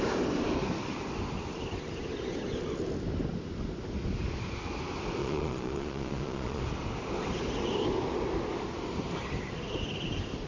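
Wind buffeting the microphone over the steady rush of surf breaking on a beach.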